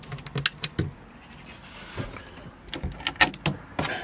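Irregular sharp clicks and knocks of hands and a handheld camera against the van's interior metal and plastic panels. There are about a dozen, bunched from about half a second to a second in and again from about three to four seconds in.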